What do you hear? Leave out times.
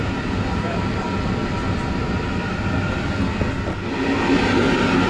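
Steady hum and rumble inside an ÖBB Nightjet sleeper carriage.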